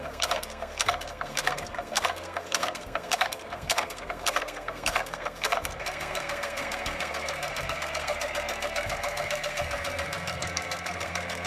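Global PA304 P four-needle lockstitch industrial sewing machine with roller puller stitching parachute fabric. For the first half it gives loud, unevenly spaced clacks; from about halfway it settles into a steady, fast running rattle.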